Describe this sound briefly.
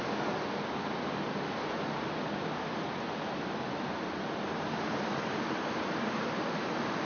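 Steady noise of heavy tractor-trailer trucks driving slowly past, their engines and tyres running evenly, with a faint low hum under it.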